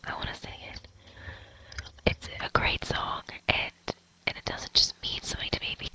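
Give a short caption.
A person whispering, in short phrases with brief pauses between them, with a faint steady low hum underneath.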